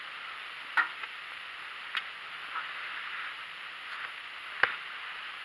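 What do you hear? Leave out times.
A handful of sharp, light clicks and knocks as a compound bow and gear are handled in a metal hang-on tree stand.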